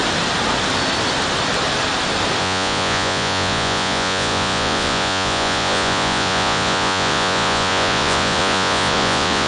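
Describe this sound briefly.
Heavy thunderstorm rain falling steadily, a dense even hiss.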